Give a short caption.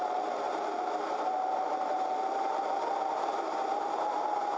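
Easyglider Pro RC glider's electric motor and propeller running in flight, heard from the onboard camera: a steady whine whose pitch drifts slowly up and down, over a constant rush of wind and airframe noise.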